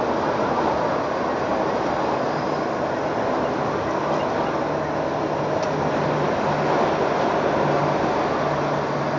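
Steady engine drone and road noise inside a Hino Profia truck's cab while cruising, with a low even hum under the rushing noise.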